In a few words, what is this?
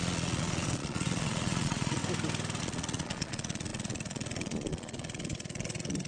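go-kart engine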